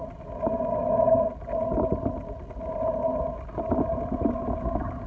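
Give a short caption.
Underwater sound picked up by a phone held beneath the surface.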